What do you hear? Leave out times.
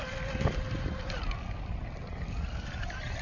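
RC speedboat's brushless electric motor and propeller running flat out, a high whine that rises and falls in pitch as the boat makes repeated passes, with spray hiss.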